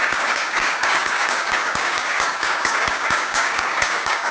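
Audience applause: many hands clapping steadily and densely.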